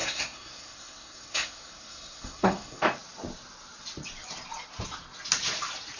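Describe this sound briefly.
Scattered sharp knocks and clinks of kitchen items being handled.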